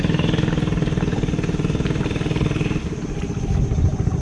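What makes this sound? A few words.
engine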